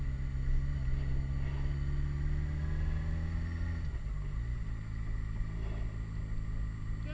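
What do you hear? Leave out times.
Motorcycle engine running at low revs while the bike rides slowly.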